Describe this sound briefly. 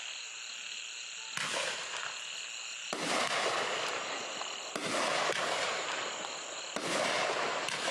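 Magnus Fireworks "Things Are Heating Up" 57-shot consumer fireworks cake firing.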